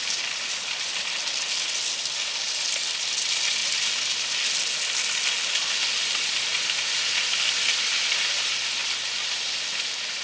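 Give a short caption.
Crushed-rock ballast pouring from a tipping ballast truck onto the railway track in a steady rushing hiss as the truck creeps along, with a faint low engine hum beneath.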